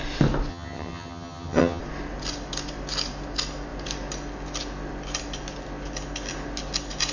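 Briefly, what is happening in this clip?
Kitchen knife cutting around the stem and core inside a raw red bell pepper: a run of quick, crisp little cuts and scrapes.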